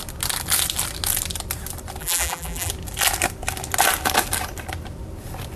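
Foil wrapper of a Panini Mosaic basketball card pack crinkling and being torn open by hand, in a string of sharp crackles; the loudest comes about two and a half seconds in.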